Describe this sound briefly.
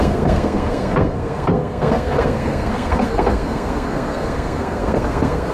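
Narrow-gauge steam train's open carriage running along the rails, its wheels clattering over the rail joints.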